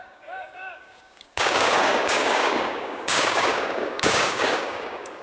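Three shotgun shots, the first about one and a half seconds in and the others close after, each followed by a long rolling echo that dies away slowly.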